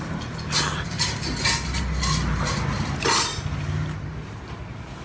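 Eating at a table: chopsticks tapping and scraping against a bowl of cold noodles, with noodles slurped and chewed. There are several short strokes, the loudest a little past the middle.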